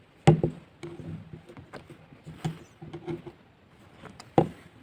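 Needle and embroidery thread being worked through a woven-wheel rose on fabric stretched taut in a wooden hoop: soft scratchy rustling, broken by two sharp knocks, about half a second in and near the end.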